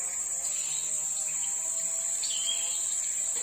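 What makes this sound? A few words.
insects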